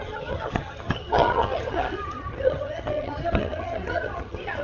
Plaza el Descanso, Valparaíso, Chile - school kids playing
Plaza el Descanso, kids from the nearby school playing and training. During daytime, the place is used as a sort of schoolyard, for breaks and exercises.
Región de Valparaíso, Chile, 26 November 2015, 16:25